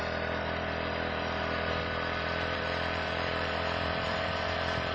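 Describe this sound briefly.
Junoon motorcycle engine running at a steady speed, its rear tyre driving a small water pump.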